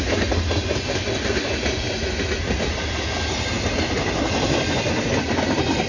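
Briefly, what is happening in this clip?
Freight cars of a CN intermodal train rolling past, a steady rumble with wheels clacking over the rail joints.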